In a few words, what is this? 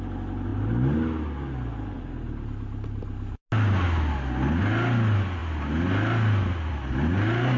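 car engine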